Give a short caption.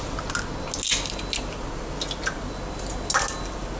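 Eggshells cracking and clicking against each other and a stainless steel bowl as eggs are separated, yolks from whites: a scattered series of short, sharp clicks and taps.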